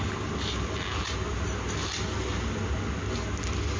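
A deck of playing cards being shuffled by hand: a few short, crisp snaps, the loudest about one and two seconds in, over a faint steady low hum.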